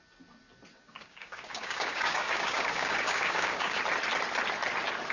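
Audience applauding: after about a second of quiet, clapping starts, builds quickly, and holds steady and loud.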